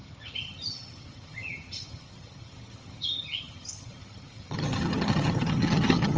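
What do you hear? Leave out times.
Cow mooing.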